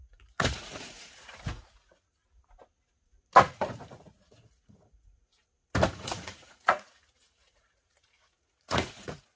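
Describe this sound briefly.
Dead wooden logs and branches being picked up, knocked together and tossed aside on the forest floor.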